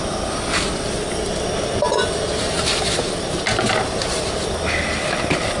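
Cast-iron skillet and its heavy iron lid being handled on a gas camp stove: the lid is lifted off and set aside, giving a few light knocks and clinks of cookware spread over several seconds.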